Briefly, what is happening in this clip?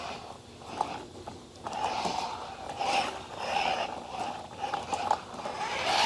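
Toy remote-control stunt car's small electric motor whirring in short on-and-off bursts as it drives over carpet, with a few light knocks and clicks.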